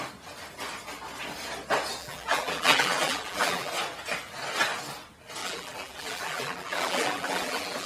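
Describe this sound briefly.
Plastic dog food bag crinkling and rustling in irregular crackling bursts as a pug noses into it, tugs at it and drags it across the tile floor.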